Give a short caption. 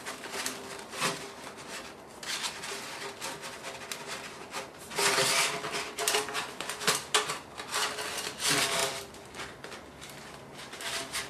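Thin titanium chimney sections of a portable wood stove clinking, knocking and scraping against each other as they are handled and fitted together, in irregular clinks with a faint metallic ring.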